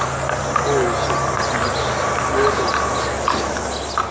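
A horse's shod hooves clopping irregularly on paved ground at a walk, with two short, low falling bird calls in between.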